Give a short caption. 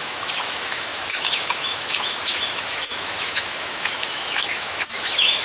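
Outdoor ambience of a steady high hiss, with scattered sharp clicks and crackles as grilled duck is torn apart by hand and chewed.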